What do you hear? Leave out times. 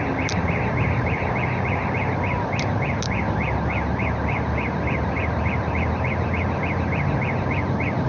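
Distant fireworks going off.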